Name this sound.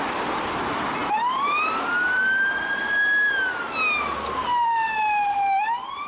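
siren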